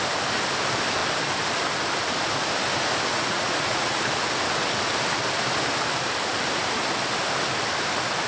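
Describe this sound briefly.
A waterfall cascading over rocks: a steady, even rush of falling and splashing water that does not change.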